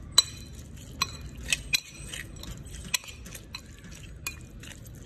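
Metal spoon tossing shredded chicken with minced garlic and sauce in a metal bowl: soft wet mixing, with about six sharp, ringing clinks of the spoon against the bowl, the loudest about half a second in.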